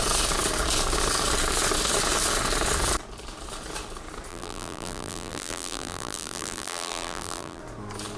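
Metal wire shopping cart rattling loudly as it is pushed over parking-lot asphalt. About two and a half seconds in, it drops abruptly to a quieter rolling rattle.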